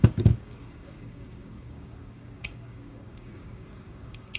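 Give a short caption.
Pittsburgh 6-1/2 in. automatic wire stripper worked by hand.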